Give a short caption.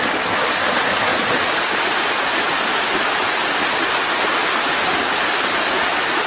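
Small forest stream cascading over rocks in a steady rush of water.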